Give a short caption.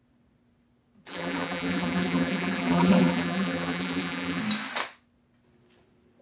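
Cordless drill drilling a hinge screw hole into poplar through an aluminium-angle locating jig.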